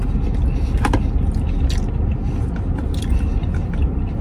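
A man chewing a mouthful of breaded plant-based chicken finger, with a few short wet mouth clicks, over a low steady rumble.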